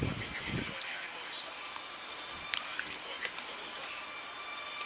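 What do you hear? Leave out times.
Steady hiss of background noise picked up by the recording microphone.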